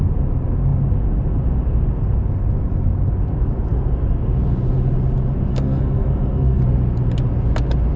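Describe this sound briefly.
Steady low rumble of a car driving at highway speed: tyre and engine noise heard from inside the cabin.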